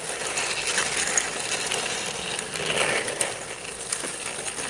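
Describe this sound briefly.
Skateboard and kick-scooter wheels rolling over asphalt.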